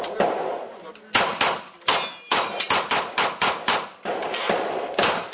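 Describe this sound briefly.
Rapid pistol fire from a 9mm Glock 17 during an IPSC course of fire.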